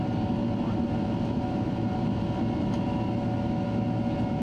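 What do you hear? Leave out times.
Boeing 767's GE CF6 turbofan engines at takeoff thrust, heard from the cabin over the wing through the takeoff roll and climb-out. A steady, loud roar runs under several steady whining fan tones.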